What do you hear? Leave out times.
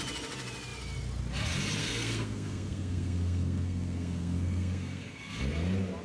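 Toyota Chaser's 1JZ-GTE 2.5-litre turbocharged straight-six being revved, the engine pitch rising and falling several times.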